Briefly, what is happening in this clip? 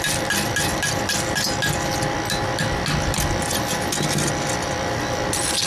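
A hammer tapping the ceramic investment shell off a freshly cast bronze mirror frame held in locking pliers.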